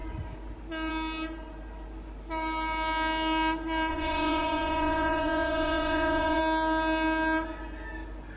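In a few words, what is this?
train horn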